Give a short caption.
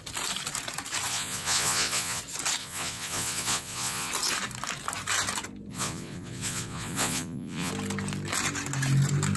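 Aluminium foil crinkling and tearing as hands pull open the foil wrap around a chicken skewer.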